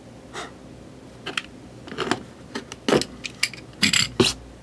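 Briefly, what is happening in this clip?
A cardboard trading-card hobby box being handled and opened by hand.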